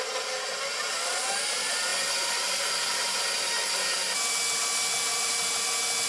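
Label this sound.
stand mixer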